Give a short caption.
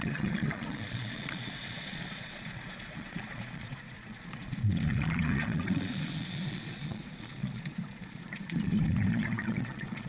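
Scuba diver breathing through a regulator underwater.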